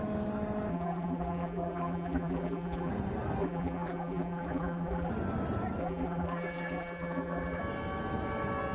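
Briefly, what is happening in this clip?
River boat engines running loudly with water rushing past the hull.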